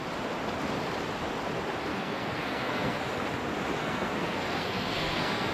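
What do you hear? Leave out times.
Whitewater rapids rushing around the canoe, a steady, even wash of churning river current.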